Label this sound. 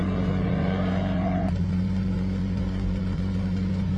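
race car engine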